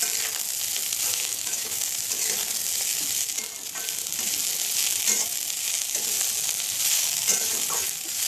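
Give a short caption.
Sliced onions and green chillies frying in hot oil in a metal wok, sizzling with many sharp crackles and clicks.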